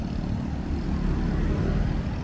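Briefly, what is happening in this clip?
Road traffic.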